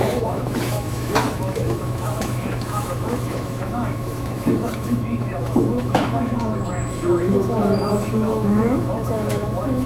Hamilton St Allentown, PA - Allentown Bus Terminal
Tuesday evening in the Allentown Bus Terminal lobby